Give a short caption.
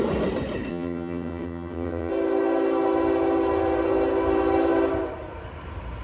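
Double-stack intermodal freight train rolling past.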